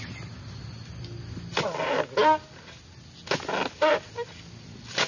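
Oil palm harvesting chisel on a long pole jabbed into the base of the palm's fronds: three sharp chops about every second and a half, each followed by a brief ringing.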